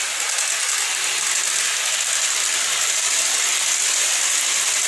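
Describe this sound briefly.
N-gauge TOMIX model electric train (223 series 5000 Marine Liner set) running along the track: a steady, high-pitched rattling hiss of small wheels and motor, with fine rapid clicking.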